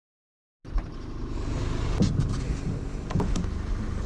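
A vehicle driving: a steady low rumble of engine and road that starts suddenly just under a second in, with a few short knocks or rattles over it.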